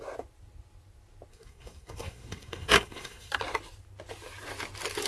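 Cardboard box being opened by hand: faint rustling and scraping of paperboard flaps, with a sharp click about two and a half seconds in and denser rustling near the end as a spin-on fuel filter is pulled out.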